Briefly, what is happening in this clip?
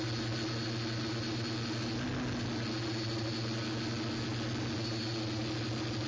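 Multirotor drone's electric motors and propellers humming steadily, with small shifts in pitch as the motor speeds adjust.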